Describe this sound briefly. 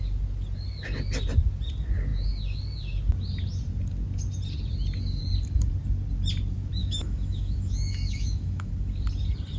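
Small birds chirping, many short arched calls in quick, irregular succession, over a low steady rumble.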